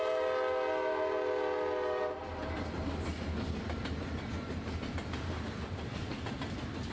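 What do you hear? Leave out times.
Diesel locomotive's air horn sounding a long held chord, with the engine rumbling underneath, as the freight train approaches.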